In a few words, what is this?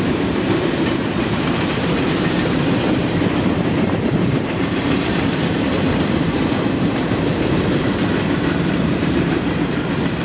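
freight train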